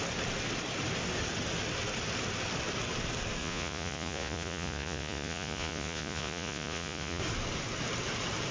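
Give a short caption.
Heavy rain beating on a car's roof and windshield, heard from inside the car: a loud, steady, dense hiss with no break.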